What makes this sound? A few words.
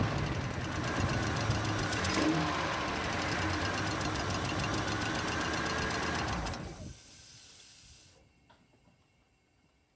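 truck engine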